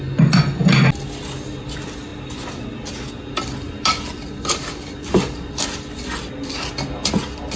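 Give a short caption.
Two sharp clinks of a glass saucer tapped against a metal pot.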